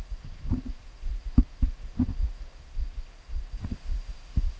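Wind buffeting the microphone on an exposed ridge-top, giving a low rumble broken by irregular low thumps.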